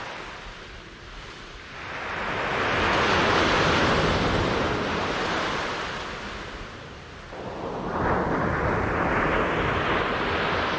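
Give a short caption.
Ocean surf: waves breaking and washing up the shore.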